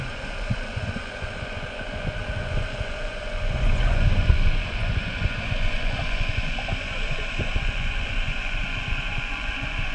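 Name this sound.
underwater ambience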